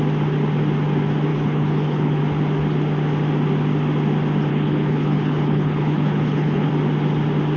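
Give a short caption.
Aquarium air pump humming steadily at one low pitch, with air bubbling up through the tank's sponge filter and air tubes.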